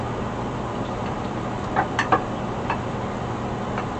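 A spoon knocking and scraping against a ceramic slow-cooker crock while stirring meatballs in sauce: a few light clicks, with a quick run of three about two seconds in and single ones after.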